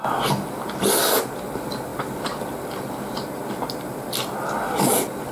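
A person eating ramen at close range: quiet chewing with two short loud slurps, about half a second in and again about four and a half seconds in.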